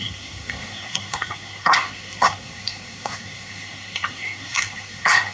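Piglet slurping and lapping milk from a stainless steel bowl: a string of short wet smacks and clicks, a few of them louder.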